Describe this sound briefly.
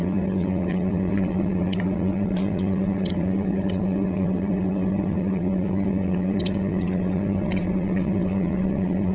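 A steady, even machine hum.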